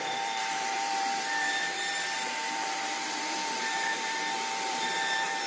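CNC router spindle running with a steady whine and hiss as its bit carves a relief pattern into a wooden panel.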